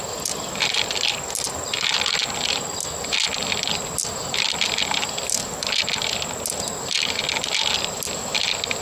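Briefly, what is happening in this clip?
Fingers working through the wet flesh of an opened freshwater mussel, picking out pearls: a run of small wet clicks and ticks, with pearls clicking together in the palm.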